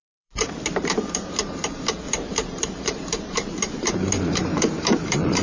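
Opening of a film score's main-title theme: a steady clock-like ticking, about four ticks a second, over a low hum, starting about half a second in. Low sustained tones fade in a little past the middle and slowly grow louder.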